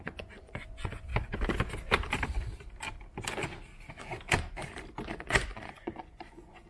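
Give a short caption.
Hands working a cable in behind plastic A-pillar trim and the rubber door seal: irregular scraping, rustling and clicking of plastic and rubber.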